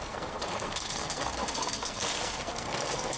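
Dry Cap'n Crunch cereal poured from its box into a Dutch oven: a dense clatter of small pieces falling into the pot.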